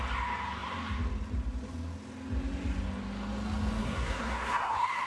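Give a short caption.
BMW saloon drifting, its tyres squealing over the sound of its revving engine.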